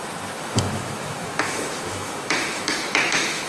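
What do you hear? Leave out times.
Chalk tapping on a blackboard during writing.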